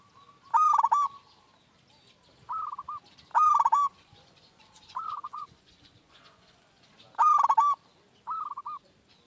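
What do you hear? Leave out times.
Zebra dove (perkutut) cooing.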